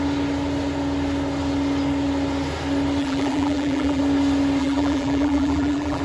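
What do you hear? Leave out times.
Liebherr PR 746 crawler dozer's diesel engine and hydrostatic drive running under load, with a steady whine, as it pushes soil.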